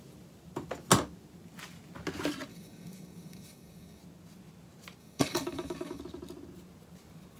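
Hand work with a screwdriver and a small piece of wood: a few sharp clicks and knocks, then a sudden clatter about five seconds in that rattles on and dies away over about a second and a half, like something hard set down or dropped.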